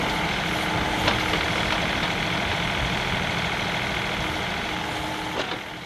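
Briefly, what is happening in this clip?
John Deere 2038R compact tractor's three-cylinder diesel engine running steadily while its backhoe works.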